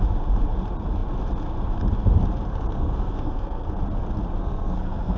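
Steady road noise inside a car driving on a wet freeway in the rain, tyres and engine making a low rumble.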